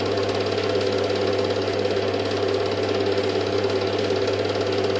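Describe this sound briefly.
Film projector running with a steady mechanical whir and rapid rattle of the film transport, unchanging throughout.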